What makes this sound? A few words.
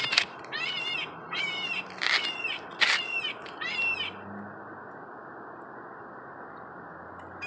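squirrel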